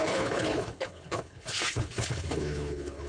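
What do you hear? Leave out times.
Helios Volcano and Brave Valkyrie Beyblade Burst tops spinning on a plastic stadium floor, making a steady whirring drone. Sharp clacks come throughout as the tops knock into each other and the stadium wall.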